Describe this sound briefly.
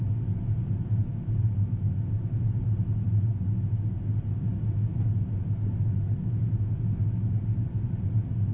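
John Deere S790 combine's engine running steadily, heard from inside the cab as a constant low hum.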